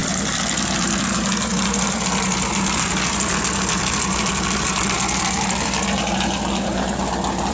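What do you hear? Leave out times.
Big-block Chevy V8 in a 1973 Corvette idling steadily through open side-exit exhaust pipes, with a radical camshaft.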